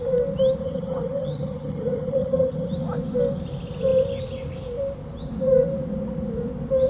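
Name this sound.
birds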